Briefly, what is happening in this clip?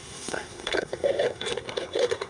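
Bialetti moka pot's upper chamber being set on its filled base and screwed down.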